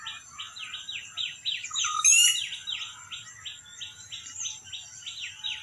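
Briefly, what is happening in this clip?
Birds chirping in the open.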